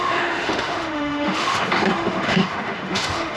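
Objects knocking in a sailboat galley as the cupboards are cleared out, with two sharp knocks about one and a half seconds in. Under them runs a steady mechanical hum whose pitch slowly wavers.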